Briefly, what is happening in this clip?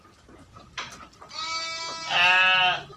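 Young sheep bleating.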